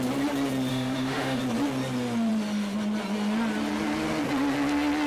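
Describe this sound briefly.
Peugeot 306 Maxi rally car's naturally aspirated four-cylinder engine heard from inside the cabin, run hard and high in the revs. Its pitch drops and climbs back several times as the driver shifts and lifts for corners.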